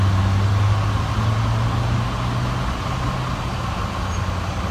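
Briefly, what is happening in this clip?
Slow queuing traffic: bus and car engines idling and creeping forward, a steady low rumble.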